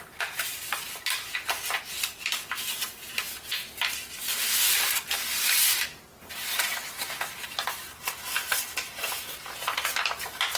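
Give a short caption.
Tant paper crinkling and crackling under fingers as the pleats of an origami tessellation are folded and pressed flat, in irregular crisp crackles.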